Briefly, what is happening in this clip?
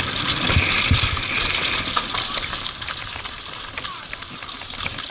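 Mountain bike rolling over a gravel and dirt track.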